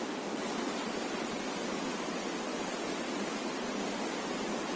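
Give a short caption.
Fast, shallow river rushing over rocks in white-water rapids: a steady, unbroken rush of water.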